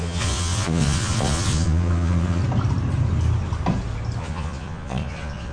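Kitchen tap water running into a pressure cooker pot and shut off after about a second and a half. A sharp knock of the pot comes about a second in. Then comes sloshing as cut chicken gizzard pieces are washed by hand in the water, with a few light knocks.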